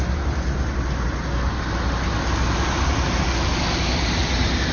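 Steady low rumble of a DAF XF's diesel engine idling, under an even hiss of truck-wash water spray that swells slightly about three seconds in.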